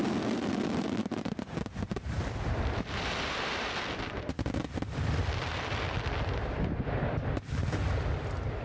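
Aerial firework shells bursting in rapid succession: a dense barrage of bangs over a continuous low rumble, with a hissing rush about three and a half seconds in.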